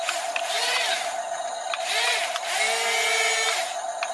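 Small electric gear motors of a toy RC excavator whining as they speed up and slow down, three times, over a steady high hum, with a few light clicks.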